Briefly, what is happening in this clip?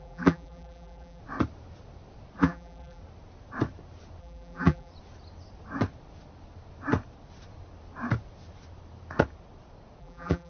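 ASMR shoulder-tapping massage on the left shoulder.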